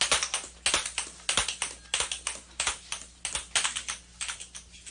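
A few people applauding by hand, irregular claps that thin out and stop near the end.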